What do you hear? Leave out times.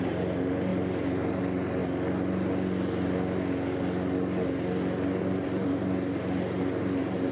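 Cobra MX534SPH 21-inch rotary lawn mower with a Honda petrol engine, running steadily under load as it cuts and mulches grass.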